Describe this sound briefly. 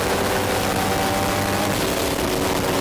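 Kawasaki Ninja 300's parallel-twin engine running hard at racing speed, heard from on board the bike with steady wind and road noise. The engine note climbs slowly through each gear and drops at the gear changes, several times.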